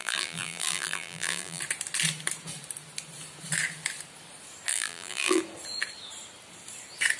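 Eggs cracked and emptied into a stainless-steel mixer-grinder jar: scattered small clicks and taps of shell on the jar, with a sharper knock and soft thud about five seconds in.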